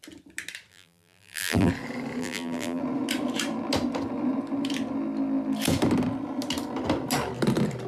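Metal Beyblade spinning tops launched onto a plastic bin lid with a sharp clack about two seconds in, then spinning with a steady whir, broken by sharp clicks as they strike each other, one louder hit about six seconds in.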